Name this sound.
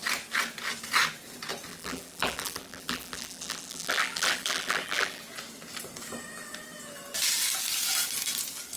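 frying pan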